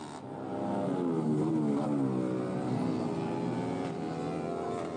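Racing 150cc four-stroke underbone motorcycle engine at high revs going by, its note rising and then dropping about two seconds in.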